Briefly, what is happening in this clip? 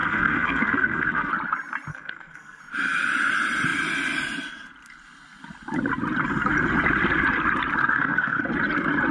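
Scuba diver breathing through a regulator underwater.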